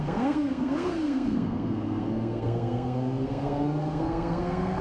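Kawasaki Z900's inline-four motorcycle engine blipped twice in quick succession, then accelerating with a steadily rising pitch, heard through an exhaust fitted with a dB killer and echoing in a tunnel.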